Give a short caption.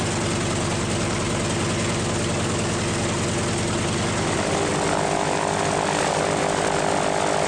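Lisunov Li-2's Shvetsov ASh-62IR nine-cylinder radial engine running steadily on the ground, with its propeller turning.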